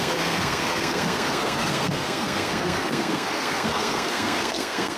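Fast-flowing river water rushing steadily over a shallow, rippling stretch, with a few light knocks.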